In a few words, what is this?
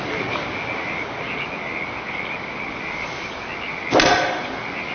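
golf club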